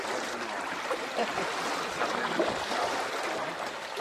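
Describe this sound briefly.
Choppy lake water lapping around a wooden pier: a steady, even noise of moving water.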